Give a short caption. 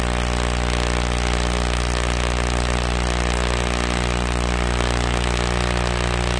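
Steady low electrical hum with a buzzy stack of overtones over a faint hiss, unchanging in level.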